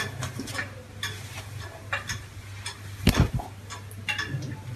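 A series of light, irregular clicks and ticks over a low steady hum, with one louder knock a little past the middle.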